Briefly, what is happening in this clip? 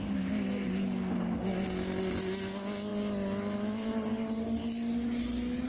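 Historic Formula Junior single-seater racing cars passing in close succession at racing speed. Their engine notes fall and rise again and again as the cars lift off, change gear and accelerate through the corners.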